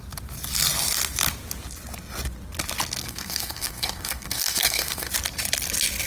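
Blue masking tape being peeled off a clear plastic bag, the thin plastic crinkling in the hands: a string of short rasps and crackles, loudest near the end.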